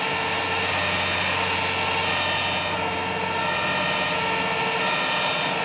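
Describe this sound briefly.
Jet engines of a taxiing Airbus A320-family airliner, running as a steady whine with several held tones.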